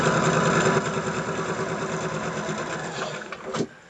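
Electric sewing machine stitching at speed with rapid needle strokes while chain-piecing fabric squares; it slows after about a second and stops near the end with a short, sharp click.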